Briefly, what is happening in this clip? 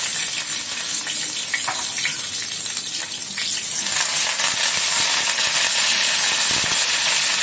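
Mustard seeds, cumin, garlic and curry leaves sizzling in hot oil in a frying pan: a tadka (tempering) being made.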